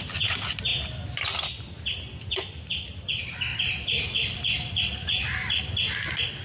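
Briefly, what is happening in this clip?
Birds chirping.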